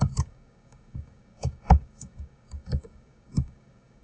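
Computer keyboard typing: about ten short, irregularly spaced key clicks.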